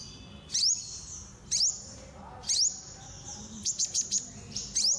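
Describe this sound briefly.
Male purple sunbird calling.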